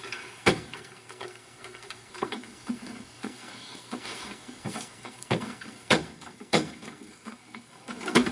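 Sharp metal knocks and clanks, about half a dozen with several in quick succession past the middle and the loudest near the end, from a bare engine block and transmission being shifted on a floor jack in a car's engine bay.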